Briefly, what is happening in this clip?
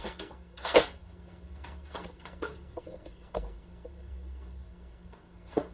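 Irregular clicks, taps and knocks from a laptop and small tools being handled on a desk mat.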